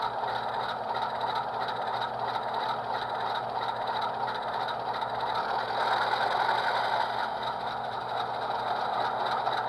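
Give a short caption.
HO-scale model diesel locomotive's sound decoder playing a diesel engine sound through a small onboard speaker.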